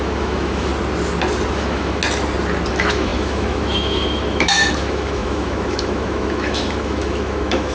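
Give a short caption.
A wooden spatula stirs watery rice and stock in a large steel pot, with scraping and knocks against the pot's sides.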